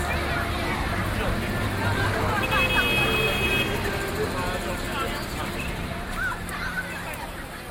Walking through the small alleys, The crowd, A wide variety of clothing stores and eateries, Binaural recordings, Sony PCM D50 + Soundman OKM II